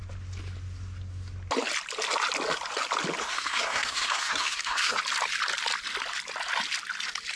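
A low steady hum that cuts off abruptly about one and a half seconds in, then water splashing and trickling with many small, quick splashes.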